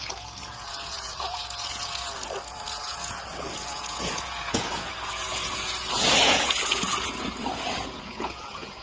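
Shallow stream water trickling steadily, with a brief louder rush of water about six seconds in.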